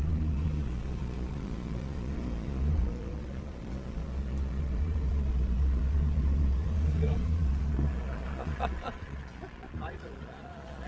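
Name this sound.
car engine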